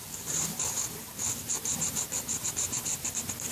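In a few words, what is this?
pencil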